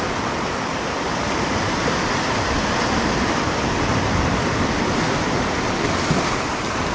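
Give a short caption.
Sea surf washing in over and around shoreline rocks: a steady, unbroken rushing wash.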